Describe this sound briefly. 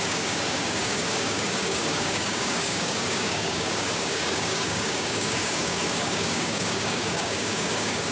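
Steady rush of wind and sea with the drone of a high-speed catamaran's engines, heard on board in open water.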